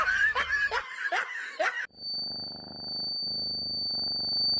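People laughing, with short falling vocal cries, for about two seconds. Then it cuts to a cat purring into a handheld microphone: a steady pulsing rumble with a thin, steady high-pitched tone above it.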